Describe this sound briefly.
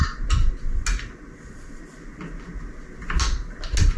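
Clicks and light knocks from an iOptron GEM28 equatorial mount and its refractor being handled and swung by hand to check balance, with low rumbling handling noise.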